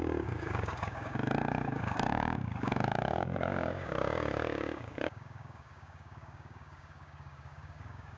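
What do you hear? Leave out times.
Enduro dirt bike engines revving hard, the pitch rising and falling as the riders work the throttle.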